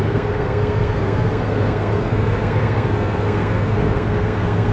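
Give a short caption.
Audi A7 running at low speed, a steady low hum.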